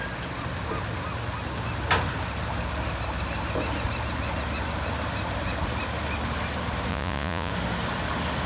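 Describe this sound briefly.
Motorboat engine running steadily as the boat approaches, a low hum that grows gradually louder.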